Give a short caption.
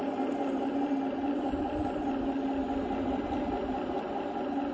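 Small electric motor of a radio-controlled construction model whining steadily, its pitch wavering slightly.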